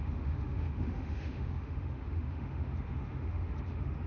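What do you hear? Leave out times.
Steady engine and road rumble of a moving vehicle, heard from inside its cabin while it drives along a paved road. The engine note shifts a little at times.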